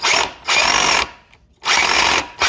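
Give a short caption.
Cordless drill/driver driving screws into a wooden frame: the motor whirs in many short trigger bursts, its pitch rising as each burst spins up.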